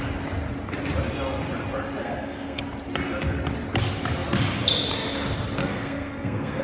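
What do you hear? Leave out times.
A soccer ball being kicked and bouncing on a hard indoor floor, many scattered knocks in a large hall, over a murmur of players' voices. Short high squeaks come now and then, and a steady low hum runs underneath.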